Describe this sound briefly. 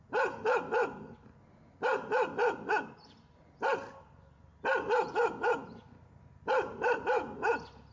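A dog barking continuously in quick runs of one to five sharp barks.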